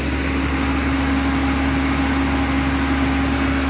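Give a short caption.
Komatsu PC130 excavator running at high revs, with a strong low rumble and a steady whine held for most of the time.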